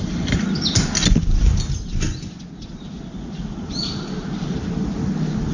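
Steady low rumble of city traffic, with a short burst of wing flaps about one to one and a half seconds in as sparrows scatter from a seed tray, and a couple of short high bird chirps.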